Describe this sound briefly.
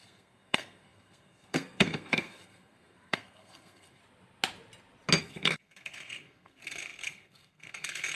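Dry clay cracking and crumbling.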